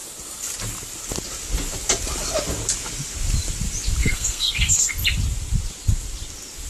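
Outdoor ambience: a few short bird chirps in the middle, over a low, uneven rumble on the microphone.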